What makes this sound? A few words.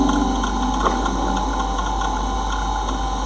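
laptop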